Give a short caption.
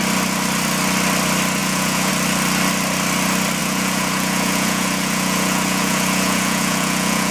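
One-cylinder, four-stroke Briggs and Stratton engine, a riding-lawnmower engine, running steadily under a light load of about 1 pound on a water brake dynamometer.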